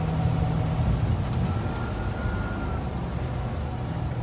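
Freightliner Cascadia semi truck's diesel engine and road noise droning steadily inside the cab while it cruises at about 42 mph on cruise control. A faint high whine sounds for about a second midway.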